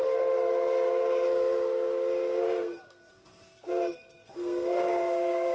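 Steam whistle of McCloud River Railroad locomotive No. 25, several notes sounding together as one chord: a long blast that ends about 2.5 seconds in, a short toot about a second later, then another long blast starting about 4.5 seconds in.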